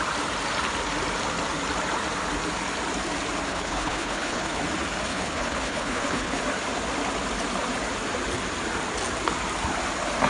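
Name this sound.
stream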